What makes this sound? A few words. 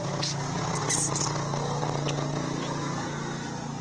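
vehicle engine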